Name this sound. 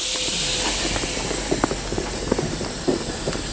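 train air brakes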